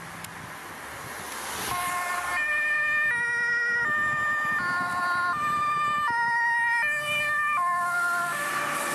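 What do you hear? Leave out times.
Ambulance siren sounding on an urgent run.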